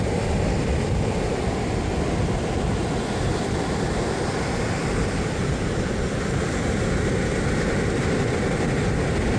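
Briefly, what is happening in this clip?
Ocean surf breaking and washing onto a sandy beach in a steady rumble, with wind rumbling on the microphone.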